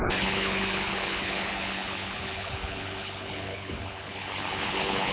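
Small electric motor driving the fan of a homemade paddy-cleaning machine, running with a steady low hum over a steady hiss of blown air and falling grain.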